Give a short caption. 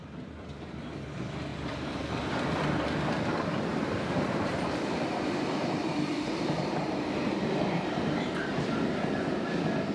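Steam train running through a station at close range.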